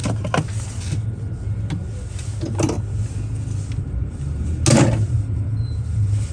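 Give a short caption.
A handful of light knocks and clicks from a CPU reballing jig and its steel stencil being handled.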